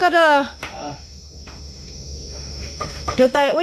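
Crickets chirring steadily in one continuous high-pitched drone, with a man's voice talking over it in the first second and again near the end.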